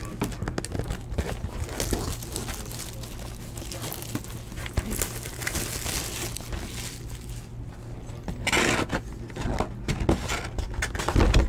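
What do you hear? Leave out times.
Plastic shrink wrap torn off a cardboard trading-card box and crumpled, crinkling and crackling irregularly, with a few sharper snaps.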